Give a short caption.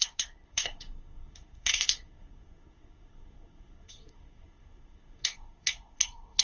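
Ratcheting wire crimper clicking as its handles are squeezed down on a Dupont terminal on a servo wire: a string of sharp, unevenly spaced clicks in two bunches.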